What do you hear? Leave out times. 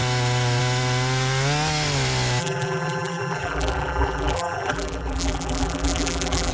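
Husqvarna 435 two-stroke chainsaw cutting firewood logs at full throttle, its pitch sagging and recovering as the chain bites.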